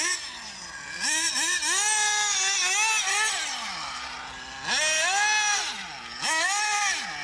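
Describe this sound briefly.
Small nitro engine of a Carson Specter 1:8 RC buggy revving hard.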